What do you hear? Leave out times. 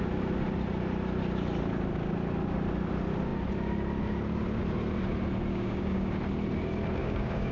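Go-kart heard from onboard while driving at speed, its motor running steadily with small rises and falls in pitch as it takes the corners.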